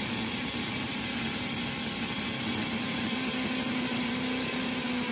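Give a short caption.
Electric drill turning a step drill bit through stainless steel.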